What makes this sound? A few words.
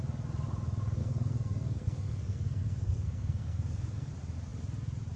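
engine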